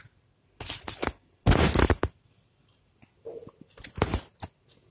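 Plastic sheet protectors in a ring binder rustling and crinkling as they are handled, in a few short bursts, the loudest about two seconds in.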